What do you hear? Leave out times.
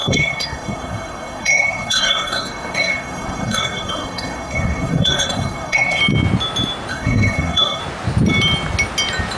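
Tubular wind chime ringing at random in gusty wind, its tubes striking several different notes again and again.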